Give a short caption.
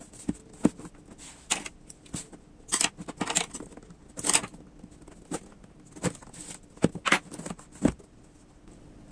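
Scissors snip at the wrapping of a boxed drone.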